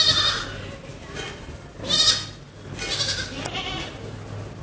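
High-pitched, quavering animal cries: three short calls, the first right at the start, the others about two and three seconds in.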